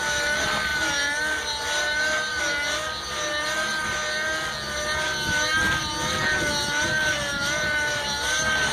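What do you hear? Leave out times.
Nitro-engined RC helicopter in flight: the small glow engine and rotors give a high, buzzing whine whose pitch wavers up and down continually as the throttle and pitch change.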